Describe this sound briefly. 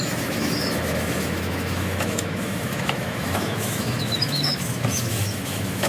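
Outdoor background: a steady low hum of distant traffic, with a small bird chirping a few times and a few faint sharp clicks.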